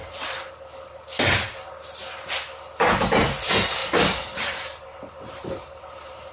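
Steel bars being laid across a garage inspection pit, clanking against each other and the pit edge. One sharp clank comes about one and a half seconds in, then a quick run of knocks and clanks a second or so later.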